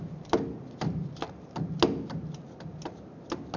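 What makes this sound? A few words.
hand tools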